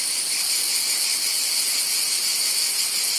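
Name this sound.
cicadas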